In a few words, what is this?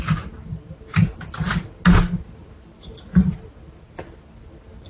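computer mouse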